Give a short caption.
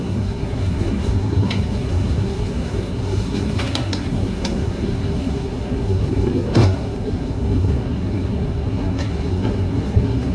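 Kitchen work: scattered clinks and knocks of a spoon against a stainless sieve and bowl and of a knife on a cutting board.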